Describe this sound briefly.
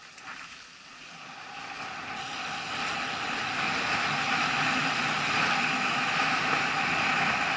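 Mountain bike rolling fast down an asphalt lane.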